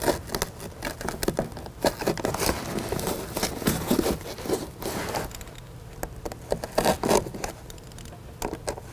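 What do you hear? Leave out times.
Utility knife cutting small X-shaped relief slits through the closed-cell foam backing of a BedRug truck bed liner, heard as irregular short scratches and crinkles while the liner is held and worked.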